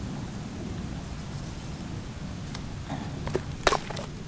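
Raw eagle ray carcass being pulled at and cut with a knife on a bed of coconut palm fronds, over a steady low rumble: a few sharp crackles and short rustles from about three and a half seconds in.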